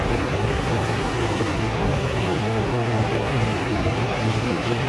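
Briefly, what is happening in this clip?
Fried-peanut processing line running: steady machine noise from the conveyor and its motors, with a steady hum under it.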